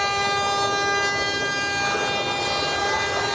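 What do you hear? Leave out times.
A long, steady horn blast held on one pitch with many overtones, sounding over a constant rushing noise from the canyon's special effects.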